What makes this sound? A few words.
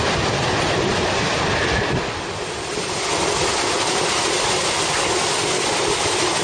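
waves, waterfall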